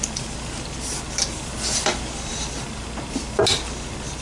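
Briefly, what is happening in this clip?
A few light knocks and scrapes of a hand and plastic spatula working bread dough against a metal mixing bowl.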